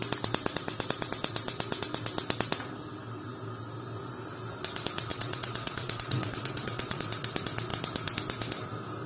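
Electric spark igniter of a gas stove clicking rapidly, about ten clicks a second, as the burners are lit. It runs in two bursts of about four seconds each, with a pause of about two seconds between them.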